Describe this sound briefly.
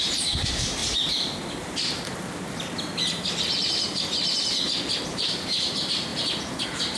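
Indian silverbills (white-throated munias) chirping: quick, high, short twittering notes that come almost without a break and often overlap, as from several birds at once.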